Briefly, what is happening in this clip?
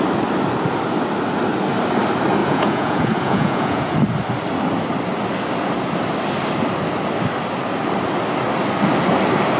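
Heavy ocean surf surging and breaking among rock stacks.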